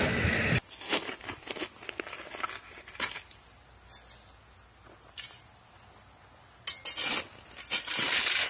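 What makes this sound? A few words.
digging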